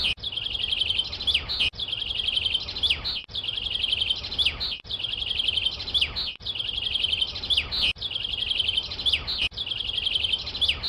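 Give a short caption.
Bird chirping: a rapid high trill with quick downward-sweeping notes.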